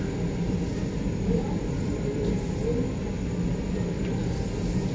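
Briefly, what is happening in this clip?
Steady low rumble of background noise around a teppanyaki grill.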